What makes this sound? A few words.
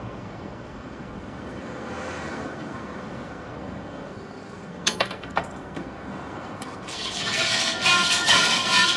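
shrine bell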